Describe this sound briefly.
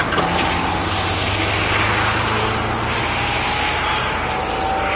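A steady, even rumble from a large vehicle, with a low hum under it and a faint thin tone above.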